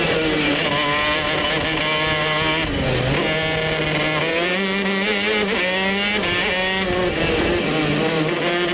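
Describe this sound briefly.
KZ125 shifter kart's 125 cc two-stroke engine at racing speed, heard from on board, its pitch repeatedly rising under acceleration and falling back into the corners.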